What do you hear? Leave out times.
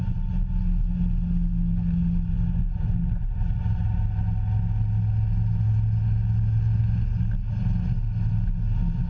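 Motorcycle engine running at a steady cruise, its pitch shifting a little with the throttle, with wind noise over it.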